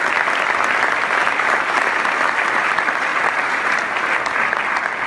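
Large audience applauding, a steady dense clapping that eases slightly near the end.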